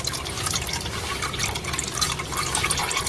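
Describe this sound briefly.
Used engine oil draining from a Toyota Prius in a thin stream, trickling and dripping steadily as the crankcase empties.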